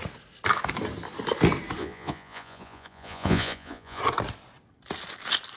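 Cardboard box flaps and plastic packaging rustling and crinkling as parts are unpacked by hand, in irregular bursts with a few dull knocks, the loudest about one and a half seconds in.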